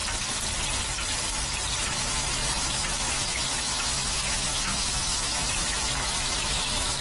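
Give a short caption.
Winter flounder fillets frying in hot oil in a skillet: a steady sizzle with many fine crackles as the oil is spooned over the skin side to baste it.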